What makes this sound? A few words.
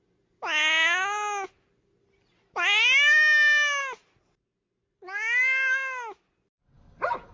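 cat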